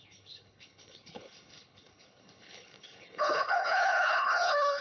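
A rooster crows once, a single loud call of under two seconds starting about three seconds in, trailing off at the end.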